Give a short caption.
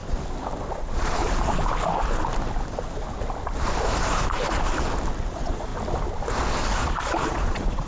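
Kayak paddle strokes.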